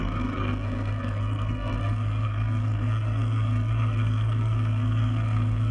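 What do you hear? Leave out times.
1995 Honda Foreman ATV's single-cylinder engine running as the four-wheeler drives along.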